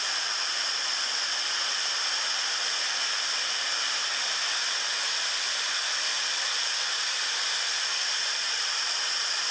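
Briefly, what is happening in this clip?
Waterfall pouring: a loud, steady rush of falling water that does not change.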